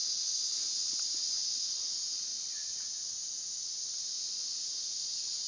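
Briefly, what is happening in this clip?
Steady, high-pitched chorus of forest insects, running without a break.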